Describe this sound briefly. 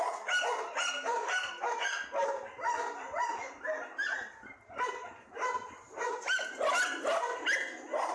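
A pack of dogs barking and yipping, many voices overlapping almost without pause.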